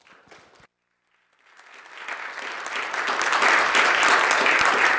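Applause from the assembly members. It starts about one and a half seconds in and grows steadily louder.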